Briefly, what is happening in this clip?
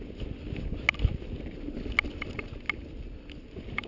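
Rumbling movement noise from a camera being carried along a trail, with about a dozen sharp clicks and knocks at uneven spacing.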